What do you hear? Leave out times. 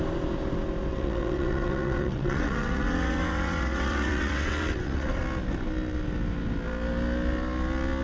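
Yamaha R3's 321 cc parallel-twin engine through a Leo Vince full-system exhaust, heard from the rider's seat while riding.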